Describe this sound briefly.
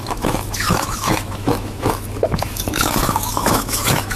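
Biting and chewing reshaped freezer frost and yellow-tinted ice: a dense run of crisp crunches.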